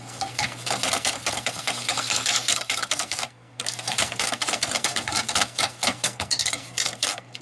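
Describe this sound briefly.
Wire whisk beaten fast by hand in a stainless steel bowl, its tines ticking rapidly against the metal as it whips a thick wet cocoa and cream mixture.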